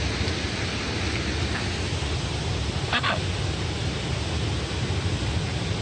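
Loud, steady rush of running floodwater, an even hiss with no rhythm, and one short, sharper sound about halfway through.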